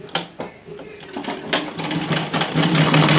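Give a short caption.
Domestic sewing machine stitching through fabric.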